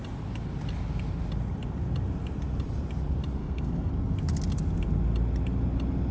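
Car driving, heard from inside the cabin: a steady low rumble of engine and tyre noise that slowly grows louder. Light ticks sound about twice a second throughout, with a brief clicking rattle about four and a half seconds in.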